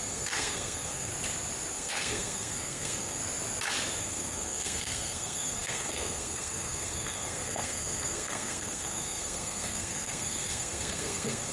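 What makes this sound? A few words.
hoe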